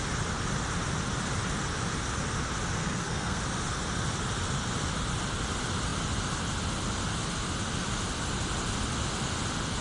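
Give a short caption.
Steady rushing of a high river pouring over a weir and churning in whitewater below.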